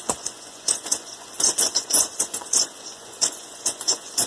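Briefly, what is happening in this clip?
Battered bacon frying in hot vegetable oil in a skillet.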